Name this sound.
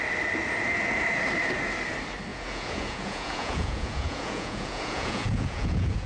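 freight train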